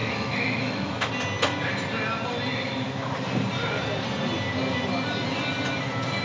Cra., Itagüi, Antioquia, Colombia - Bus integrado Calatrava
Bus integrado metro Calatrava
Sonido tónico: Música, avisos publicitarios, conversaciones, motor
Señal sonora: Motos
Tatiana Flórez Ríos - Tatiana Martínez Ospino - Vanessa Zapata Zapata